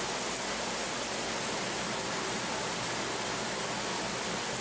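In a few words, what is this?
thunderstorm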